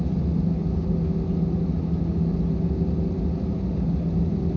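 Jet airliner's engines at taxi power, heard from inside the cabin: a steady low drone with a constant hum over a rumble as the plane taxis onto the runway.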